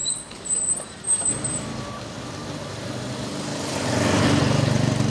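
A small motor vehicle's engine running as it comes up and passes close, growing louder to a peak about four to five seconds in and then easing off. There are a few brief high squeaks near the start.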